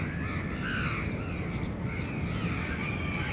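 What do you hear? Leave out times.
A crowd of crows cawing again and again, calls overlapping, over a steady low rumble of the city.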